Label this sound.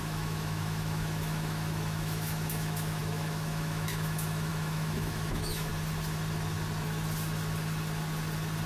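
hum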